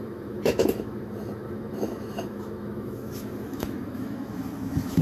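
Soft rustling and handling noise with a few sharp clicks, the loudest about three-quarters of half a second in, over a low steady room hum.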